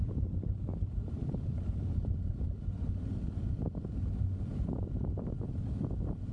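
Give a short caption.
Motorcycle engine running at a steady cruising speed under heavy wind noise on the microphone.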